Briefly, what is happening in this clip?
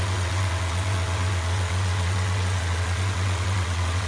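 JLG articulating boom lift running as its boom lifts the work platform: a steady low drone from its motor and hydraulic pump.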